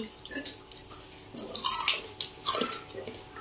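Soft chewing and eating sounds of people snacking at a table, with a few short light clicks and taps scattered through, such as a plastic spoon in a cup.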